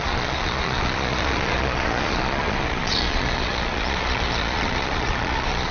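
Steady low rumbling background noise, with one brief high chirp about three seconds in.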